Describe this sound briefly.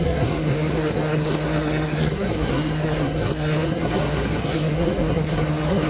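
Powered parachute's engine and propeller running steadily in cruise flight, a constant drone with several steady tones.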